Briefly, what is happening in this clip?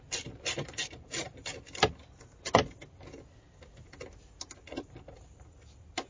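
Ratchet clicking in several short bursts of rapid clicks, with metallic clinks, as the door check strap's mounting bolts are tightened down firmly.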